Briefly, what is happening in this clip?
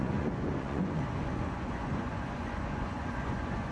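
Canadian National diesel-electric locomotives running with a steady rumble and a faint whine.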